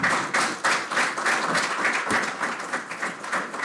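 Audience applauding: many hands clapping at once in a dense, steady patter that eases a little near the end.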